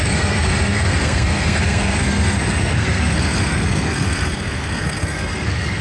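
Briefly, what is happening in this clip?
Long freight train of covered box wagons rolling past, a steady rumble of wheels on the rails.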